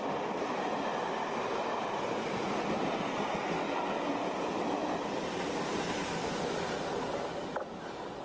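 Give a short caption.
Peppercorn A1 Pacific steam locomotive 60163 Tornado passing through with its train of coaches.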